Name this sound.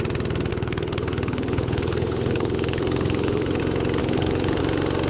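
go-kart engine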